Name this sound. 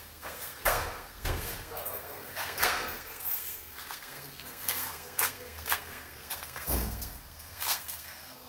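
footsteps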